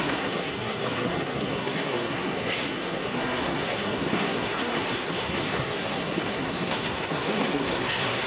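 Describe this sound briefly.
Double-stack intermodal well cars rolling slowly past, steel wheels on rail with a steady rolling noise, a thin high squeal and occasional clanks.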